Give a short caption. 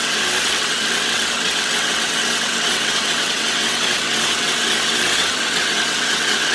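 Miniature flathead six-cylinder gasoline engine running steadily, its speed wavering slightly a few times.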